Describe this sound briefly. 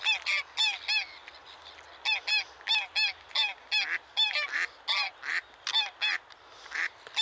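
Greylag geese honking.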